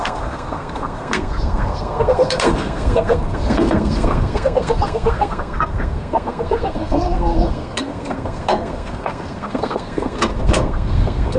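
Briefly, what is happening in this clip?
Farm poultry clucking and calling, with scattered sharp clicks and knocks from hands working in a tractor's engine compartment.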